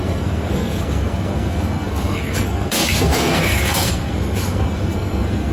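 Steady low rumble of commercial kitchen ventilation, with clatters of metal kitchenware and equipment about two and a half seconds in, again a second later, and near the end.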